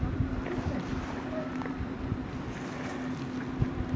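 Wind buffeting the camera microphone in irregular low rumbles and thumps, over a faint steady low hum.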